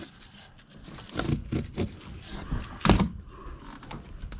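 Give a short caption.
Fillet knife scraping and cutting along a fish on a plastic cutting board, in irregular bursts of scrapes and knocks with short pauses between.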